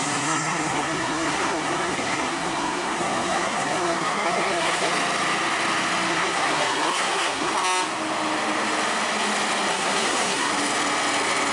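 Mitsubishi Fuso heavy truck's diesel engine running steadily under load as it hauls a tracked excavator up a steep road. A motorcycle passes close by about seven seconds in.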